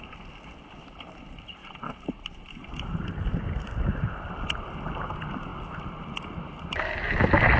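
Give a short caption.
Muffled underwater sound from a submerged camera: a low watery rumble with scattered clicks and knocks.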